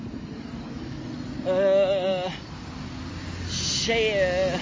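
Road traffic: vehicles running with a steady low rumble. A man's voice speaks twice in short snatches over it.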